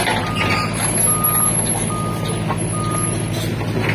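Engine of a heavy earth-moving machine running steadily while its reversing alarm beeps four times at an even pace; a sharp knock sounds just after the start.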